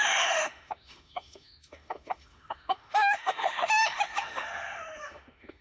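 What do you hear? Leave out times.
Gamecock roosters crowing again and again, about six crows with short gaps between them, some with clucking mixed in.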